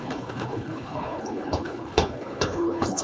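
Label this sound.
footsteps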